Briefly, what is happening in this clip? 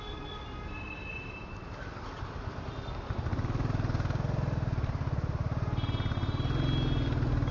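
Royal Enfield Classic 350's single-cylinder engine running under way, with wind and road noise.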